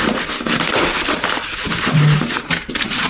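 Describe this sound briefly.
A cloth or paper towel rubbing and rustling over leather boxing gloves as they are wiped down after being sprayed with cleaner.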